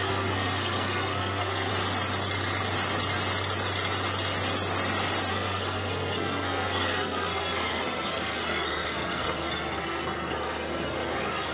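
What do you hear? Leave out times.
Truck-mounted borewell drilling rig running with its engine and air compressor droning steadily.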